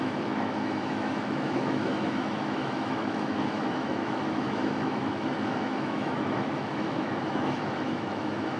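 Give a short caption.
Interior running sound of a JR East E233-series electric train's motor car: a steady rumble of wheels on rail and traction motors at speed.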